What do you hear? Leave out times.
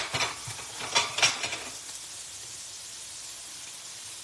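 Chicken strips frying in a nonstick pan, giving a steady sizzling hiss. Sharp clicks and pops break in now and then.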